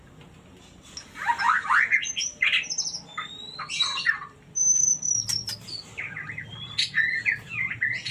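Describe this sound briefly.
White-rumped shama (murai batu) calling.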